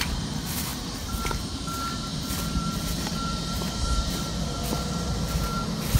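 A steady low rumble, with a thin high tone beeping on and off at an uneven rhythm from about one and a half seconds in.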